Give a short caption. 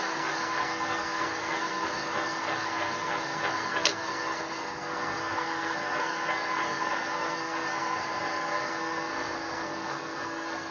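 Milling machine spindle running steadily with a piloted cutter on power quill feed, cutting a valve seat insert recess into a cast-iron A-series cylinder head.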